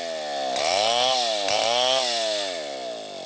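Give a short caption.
Stihl two-stroke chainsaw cutting into a squared anonang log.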